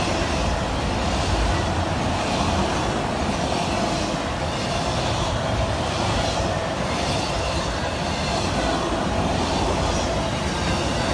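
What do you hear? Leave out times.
BNSF freight train passing close by.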